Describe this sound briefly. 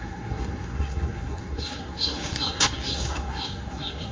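Thin wooden kindling chips knocking and clattering as they are dropped into the chimney of a metal samovar, with a string of light clicks and knocks.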